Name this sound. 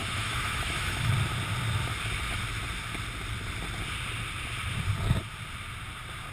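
wind noise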